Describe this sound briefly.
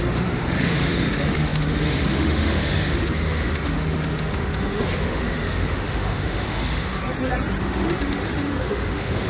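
Steady road-traffic rumble from passing cars, with faint indistinct voices in the background.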